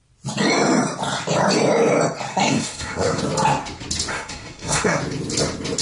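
French bulldog growling and barking at its own reflection, starting after a moment of silence. From about four seconds in, quick clicks as it paws at the mirror.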